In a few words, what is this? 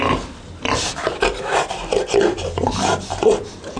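pigs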